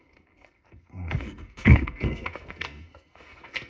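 Handling noise: a thump about two seconds in, with rustling and clicking around it as the bottle is set down and a paper instruction booklet is picked up and opened.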